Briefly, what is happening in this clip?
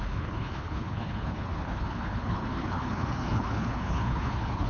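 Road traffic with a passing car accelerating.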